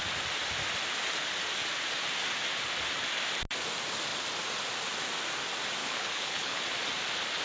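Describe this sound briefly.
Water rushing down steep rock slabs in a small cascade: a steady hiss of falling water.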